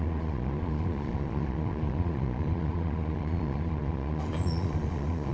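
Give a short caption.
Cabin sound of a NABI 40-SFW transit bus with its Cummins ISL9 diesel engine running steadily, a constant low drone with road noise.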